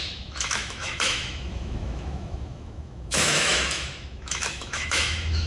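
FX Crown .22 PCP air rifle firing one shot a little past the middle, a sharp report that dies away over about half a second. A few sharp clicks come about a second in and again near the end, as the side lever is worked to load the next pellet.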